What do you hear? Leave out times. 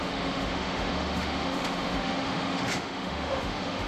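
Milk tanker truck's pump and engine running steadily as milk is sucked out of the dairy vat through the hose into the truck.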